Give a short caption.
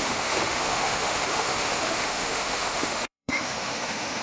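Flash-flood water rushing and gurgling over stones and gravel in a rain-swollen wadi, a steady loud rush of water.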